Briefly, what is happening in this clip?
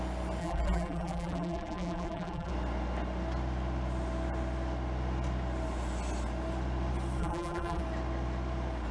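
Bobcat S185 skid-steer loader's turbocharged diesel engine running steadily while it powers a 911 backhoe attachment digging, with a steady whine over the engine note.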